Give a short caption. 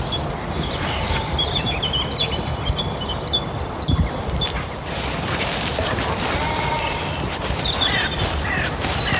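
Distant sheep bleating faintly several times, with short high chirps in between.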